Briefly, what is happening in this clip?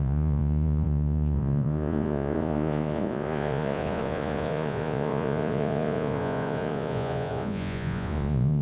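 Twin-turbo 388-cubic-inch LSX V8 of a 1965 Chevelle, heard from inside the cabin: it pulls along at low revs with a steady drone.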